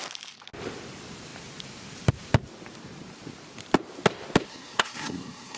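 Claw hammer driving roofing nails through asphalt shingles: six sharp strikes, two about two seconds in, then four more in quicker succession about a second and a half later, over a steady background hiss.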